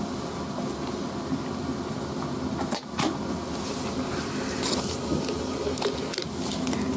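Cabin noise of a Class 450 Desiro electric multiple unit pulling away from a station: a steady hum from the traction equipment over the running noise of the train. Two sharp knocks come about two and a half seconds in, with a few lighter clicks later.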